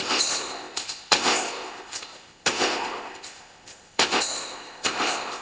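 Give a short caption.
Tokyo Marui S&W M&P9 gas-blowback airsoft pistol firing a string of single shots, each a sharp gas pop and slide clack with an echoing tail.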